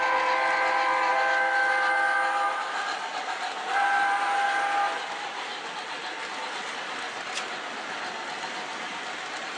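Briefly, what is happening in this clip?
Steam whistle from the sound system of an MTH Premier O scale PRR G-5s model locomotive, played through its speaker as a chord of several tones.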